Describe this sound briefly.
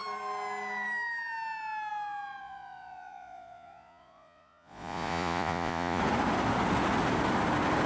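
Fire engine's siren wailing in rising and falling sweeps.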